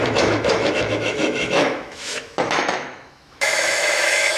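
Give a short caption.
Hand rasp shaping a walnut hammer handle clamped in a vise.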